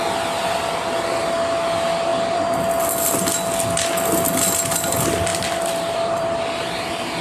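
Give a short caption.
Vacuum cleaner running with a steady whine, its wand sucking up small bits of debris from carpet, which rattle and click up the tube.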